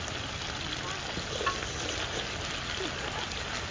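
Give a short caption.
Meat in a red marinade frying on a flat griddle pan over a portable gas stove: a steady sizzle with small crackles.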